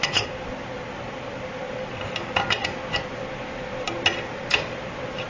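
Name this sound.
bushing puller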